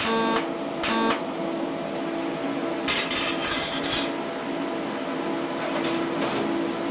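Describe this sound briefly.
TIG welder tack-welding a stainless steel wire grill.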